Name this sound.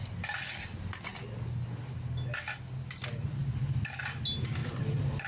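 clutch plates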